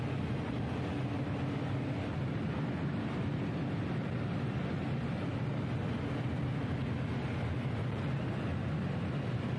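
Steady engine and road noise inside the cabin of a Nissan GT-R cruising at steady speed, a low, even drone with no revving or gear changes.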